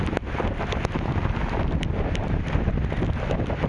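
Wind buffeting the microphone over steady rain, with a few sharp ticks scattered through it.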